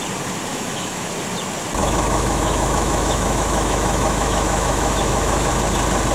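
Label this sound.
car engine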